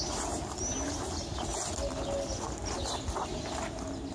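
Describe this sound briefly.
Small birds chirping.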